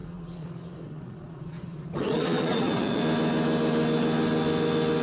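Pioneer P1 pressure washer starting up about two seconds in, its motor and pump running with a steady hum under the hiss of the spray from the foam-bottle lance, then cutting off suddenly near the end as the trigger is let go.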